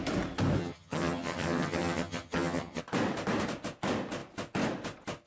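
Belt-fed machine gun firing from close by, in rapid bursts of several shots a second with brief breaks, inside a roofed sandbagged firing position; the firing stops near the end.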